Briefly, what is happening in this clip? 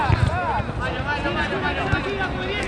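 Footballers' voices shouting and calling across the pitch, fainter than close speech.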